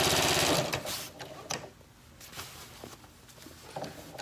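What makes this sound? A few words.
sewing machine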